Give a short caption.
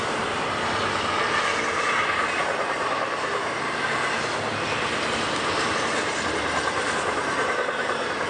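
Double-stack intermodal freight cars rolling past at speed: a steady rumble and clatter of steel wheels on rail, with thin high wheel-squeal tones running through it.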